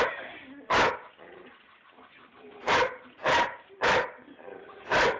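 Newfoundland-mix dog barking: six loud single barks at irregular intervals, about a second or two apart.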